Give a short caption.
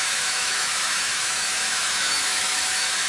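Janvitha 550-watt handheld electric paint sprayer's motor running with a steady high whine while spraying paint.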